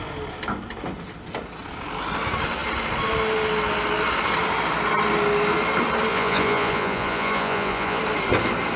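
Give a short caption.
TVEKS EK-14 wheeled excavator working its engine and hydraulics while digging.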